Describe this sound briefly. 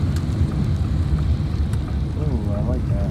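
Steady drone of a car's engine and tyres on a wet road, heard from inside the cabin with rain on the car.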